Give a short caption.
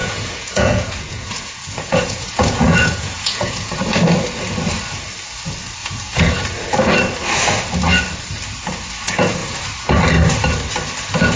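A utensil stirring and scraping eggs in a frying pan, with repeated irregular scrapes and knocks against the pan over a faint sizzle of frying.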